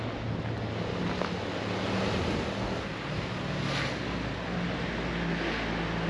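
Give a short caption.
A motor vehicle's engine running steadily close by, with wind noise on the microphone.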